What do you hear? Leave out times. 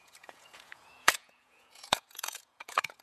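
Hatchet splitting firewood on a wooden chopping block.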